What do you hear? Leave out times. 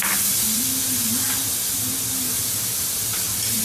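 Steak, beef cubes and seafood sizzling on a hot steel teppanyaki griddle.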